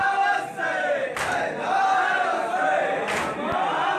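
Men's voices singing a nauha (Shia mourning lament) together, a lead reciter with a chorus, in long held, wavering notes. Two sharp slaps cut through, about two seconds apart, in time with the chant.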